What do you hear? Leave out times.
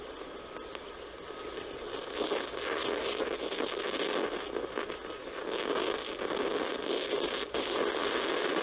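Static-like rushing hiss from the AccuTrak VPE ultrasonic leak detector's audio output as its probe is worked over a leaking copper tube in an evaporator coil.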